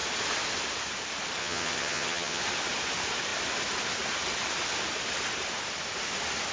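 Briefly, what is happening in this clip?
Small mountain waterfall: a steady rush of falling water, even and unbroken.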